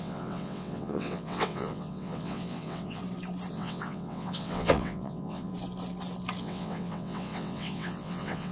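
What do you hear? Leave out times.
Close-up eating sounds: scattered chewing, small crunches and cracks of king crab shell and wet mouth sounds over a steady low hum.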